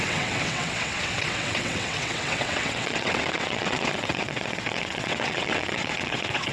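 Heavy rain falling, an even hiss with a dense patter of drops that grows louder about three seconds in.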